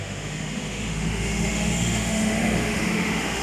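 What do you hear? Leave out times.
Light street traffic.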